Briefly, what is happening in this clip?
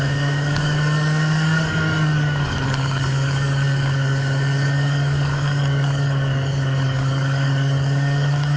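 Go-kart engine heard from on board, running hard with its pitch falling and rising as the kart slows for corners and speeds up again.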